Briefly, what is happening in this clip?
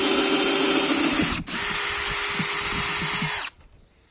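DeWalt cordless drill driver running at steady speed, boring pilot holes with a countersink bit into a very hard wooden block. There are two long runs.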